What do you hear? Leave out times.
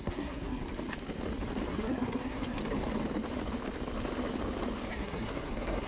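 Mountain bike rolling down a rough dirt trail: a steady rumble of tyres on dirt and the rattle of the bike, with scattered knocks.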